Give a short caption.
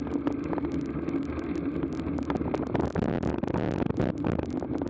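Steady wind and road noise picked up by a Garmin VIRB action camera on a vehicle moving slowly, at about 15 km/h, with a constant hum throughout.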